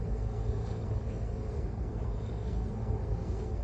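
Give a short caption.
Someone eating rice with a spoon: scattered clicks of the spoon against the container.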